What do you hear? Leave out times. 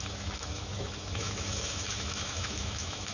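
Slices of Chinese New Year cake (nian gao) frying in hot oil in a wok.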